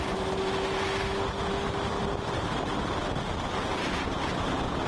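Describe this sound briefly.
Suzuki GSX-R1000 inline-four sport bike at high highway speed.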